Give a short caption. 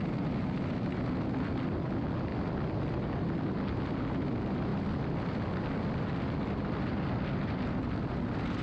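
Yamaha MT-25's 250 cc parallel-twin engine running hard at highway speed, around 100 km/h in sixth gear, with heavy wind rush on the microphone.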